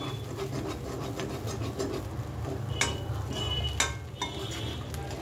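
A metal spatula stirring and scraping a dry, crumbled mutton-and-egg mixture around a steel kadai. In the second half, three or four sharp clanks of the spatula against the pan ring out briefly.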